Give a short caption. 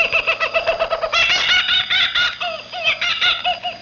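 Laughing kookaburra call, Radio Australia's interval signal, heard off-air through a shortwave receiver: bouts of rapid rhythmic chattering that rise and fall, with a steady thin high whistle under it.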